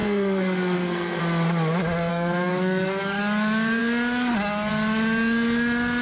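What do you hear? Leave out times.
A 50cc two-stroke race bike engine (Derbi 50 with a Bidalot cylinder) heard from on board at full throttle: its pitch climbs through each gear and drops sharply at three quickshifted upshifts.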